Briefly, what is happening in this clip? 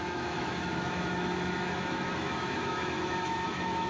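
Tractor-powered stationary threshing machine running steadily while stalks are fed into it. The tractor engine and the thresher's drum make a loud, even mechanical drone with a steady whine over it.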